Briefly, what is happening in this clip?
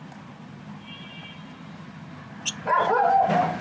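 Budgerigar chicks in the nest box giving two loud begging calls.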